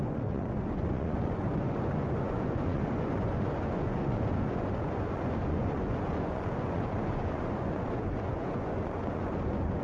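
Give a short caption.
Steady rushing and buffeting of wind on a camera microphone mounted under the wing of a flying RC model airplane.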